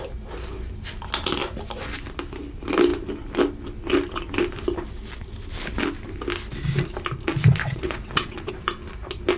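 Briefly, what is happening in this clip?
Biting and chewing a chocolate-coated Magnum ice cream bar close to the microphone: the hard chocolate shell cracks and crunches in many sharp crackles, with chewing in between.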